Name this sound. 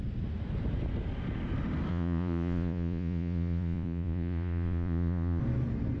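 tractor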